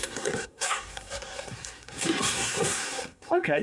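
A utility knife slicing through the tape along the edge of a large cardboard monitor box, with the cardboard scraping and rustling and a sharp knock about a second in.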